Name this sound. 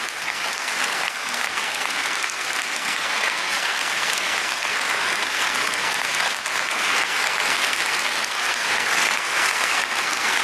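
audience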